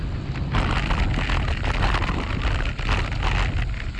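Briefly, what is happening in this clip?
Wind buffeting the microphone of a camera on a moving road bike, with tyre and road noise.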